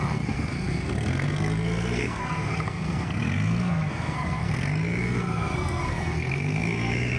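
Mitsubishi Pajero short-wheelbase's 4D56 four-cylinder diesel engine revving up and down under load as it climbs through deep mud mounds. The pitch rises and falls several times, then climbs steadily near the end.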